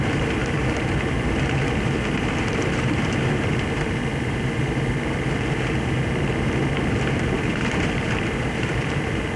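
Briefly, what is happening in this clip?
Strong wind on a camcorder microphone over breaking surf: a steady, noisy rush.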